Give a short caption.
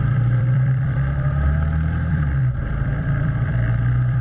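ATV engine running while towing a sled over a snowy road.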